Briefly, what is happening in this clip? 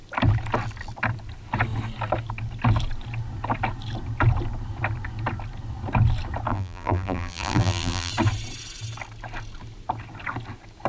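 Water slapping and knocking against a kayak's hull in small chop.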